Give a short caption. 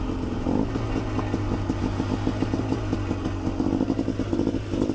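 KTM 300 two-stroke supermoto engine running as the bike is ridden, the note rising and falling with the throttle.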